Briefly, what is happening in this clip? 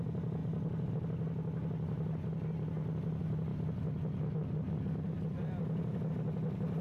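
Chevrolet V8 idling steadily.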